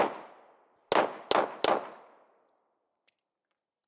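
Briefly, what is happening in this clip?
Pistol shots fired in fast strings.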